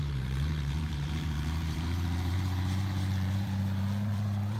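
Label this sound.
truck engine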